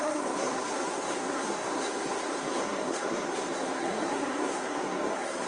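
Fiber laser cutting machine running during a cut: a steady, loud whir and hum of its motors and fans over an even noise, with faint ticks now and then.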